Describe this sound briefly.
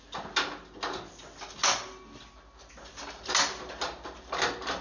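An old Farmall tractor's engine being turned over by hand crank.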